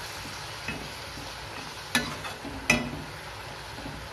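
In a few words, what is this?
frying food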